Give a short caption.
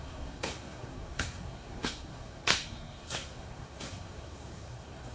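A hoe blade chopping into a heap of clay soil, cutting up the clay for mixing.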